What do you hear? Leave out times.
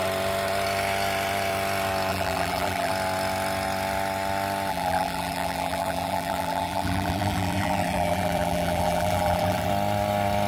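Brush cutter's small petrol engine running steadily at high speed, driving a rotary tiller attachment through soil.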